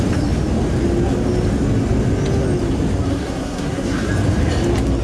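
Steady low rumble of a Venice vaporetto (water bus) engine, heard on board while the boat cruises along the canal.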